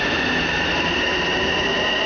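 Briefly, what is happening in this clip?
A TX-1000 series electric train pulls out of an underground station. Its inverter-driven traction motors whine in several tones that climb steadily in pitch as it accelerates.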